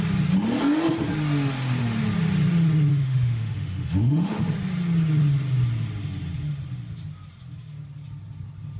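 Volkswagen Mk4 GTI's VR6 engine revved twice, each rise in pitch quick and each fall back slow, then settling to idle near the end. It is heard through a near-stock exhaust with an aftermarket muffler can at the back.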